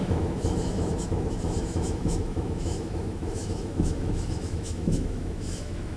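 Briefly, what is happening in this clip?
Marker pen writing on a whiteboard: a run of short, faint scratchy strokes over a steady low room hum.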